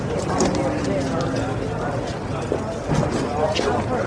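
People talking, with short sharp clicks and knocks scattered through the talk.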